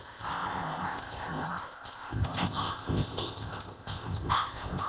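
Two dogs, an adult and a puppy, play-fighting: several short low growls, with huffs and the scuffle and knock of paws and bodies.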